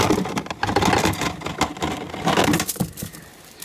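Plastic toys clattering and rustling as hands rummage through a toy box, irregular clicks and knocks with one sharper knock a little before three seconds in, then quieter.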